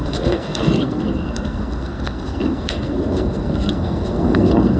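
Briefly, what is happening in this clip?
Phillips screwdriver turning a small screw into a door lock actuator on a latch assembly: quiet scraping and handling with scattered small clicks of metal and plastic.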